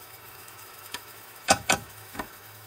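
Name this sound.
screwdriver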